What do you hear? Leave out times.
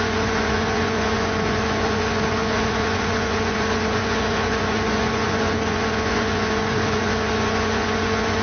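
A steady electrical hum, several even tones held over a faint hiss, unchanging throughout.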